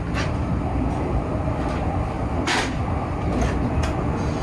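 Running noise of an E257 series 0 electric train heard from inside the carriage: a steady low rumble with a few sharp clicks, the loudest about two and a half seconds in.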